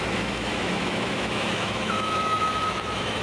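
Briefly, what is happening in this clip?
Old Ford garbage truck with a Loadmaster rear-loader body running steadily as it dumps its load.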